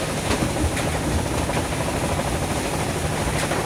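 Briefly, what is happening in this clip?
Iron ore crushing plant running: crusher, conveyors and screen make a loud continuous rattling din over a steady low hum.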